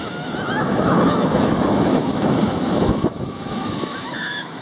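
Wind rushing over the microphone on the Manta flying roller coaster as the train skims low over the water, with water spray hissing and splashing. A brief rider's yell rises just after the start and another comes near the end.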